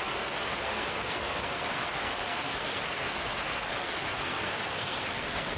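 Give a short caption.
A steady rushing hiss under a few faint clicks and a quick double high chirp from small birds feeding at a bird table of sunflower seeds.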